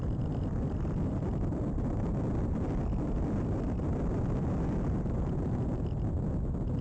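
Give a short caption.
Loud, steady rush of airflow over the onboard camera microphone of a Multiplex Cularis model glider in flight. A faint high whine comes and goes several times.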